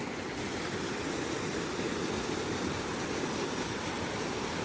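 Creek water running: a steady, even rush.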